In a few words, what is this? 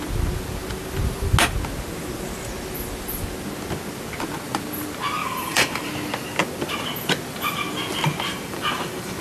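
plastic clip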